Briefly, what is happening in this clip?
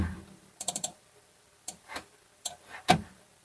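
Scattered light clicks and taps.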